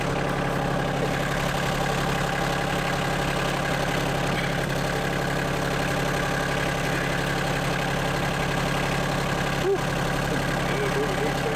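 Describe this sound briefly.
John Deere 2025R compact tractor's three-cylinder diesel engine idling steadily.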